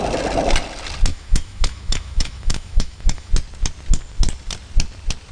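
Scratched film soundtrack running out: sharp pops at an even pace of about three a second over a light hiss, cutting off near the end.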